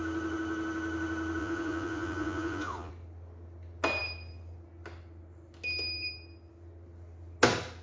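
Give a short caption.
CNY portable computerized embroidery machine.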